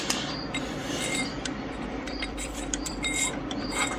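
Light metallic clinks and rubbing as hands and tools work at the fuel filter housing of a Lister ST2 diesel to take it off, with a cluster of sharper clicks near the end.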